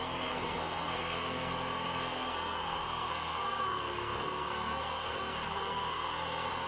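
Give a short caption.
Treefarmer cable skidder's engine running steadily while the machine drags a log through snow.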